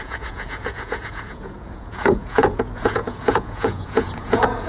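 Soft brush scrubbing a power steering control module in warm soapy water, a quick series of rubbing brush strokes that grow louder from about two seconds in, washing corrosion off the module's pins.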